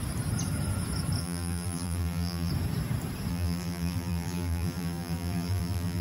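Insects trilling steadily at a high pitch over a low, even rumble. One rapid pulsing high trill stops about one and a half seconds in.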